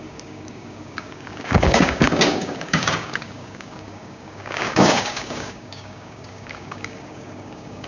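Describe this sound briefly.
Plastic Neoguri instant-noodle packet crinkling and rustling as it is handled and opened.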